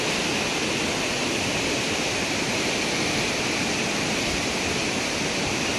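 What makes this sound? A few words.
river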